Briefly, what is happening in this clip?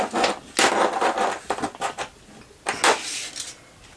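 Handling noises from hand tools being worked around plastic ceiling vent fittings: repeated sharp clicks and knocks, with a few longer stretches of scraping and rattling.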